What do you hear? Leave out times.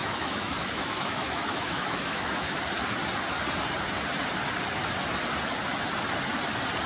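Creek water running steadily over rocks and small cascades, a continuous rushing hiss.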